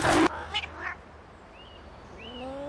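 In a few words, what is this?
lion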